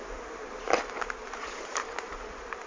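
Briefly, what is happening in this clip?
Swarm of honeybees buzzing steadily as the cluster is moved into a hive.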